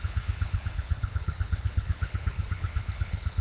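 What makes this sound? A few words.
engine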